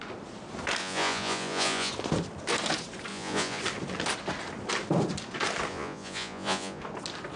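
A quick, irregular run of knocks, clatters and rustles of small household objects being picked up and set down while a room is tidied, busiest from about half a second in until near the end.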